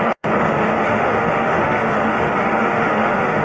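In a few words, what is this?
machine drone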